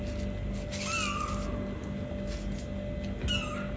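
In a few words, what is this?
kitten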